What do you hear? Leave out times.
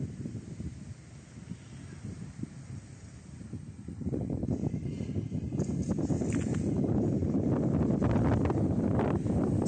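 Wind buffeting the microphone: a low, gusting rush of noise that dips.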